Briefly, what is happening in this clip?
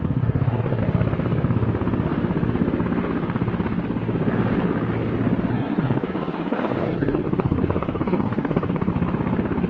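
A military helicopter's rotors and engine running loudly and steadily.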